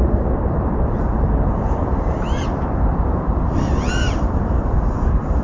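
Bird calls over a steady low rumbling noise: a short call about two and a half seconds in, then a longer, wavering, arching call about a second later, with a few fainter calls around them.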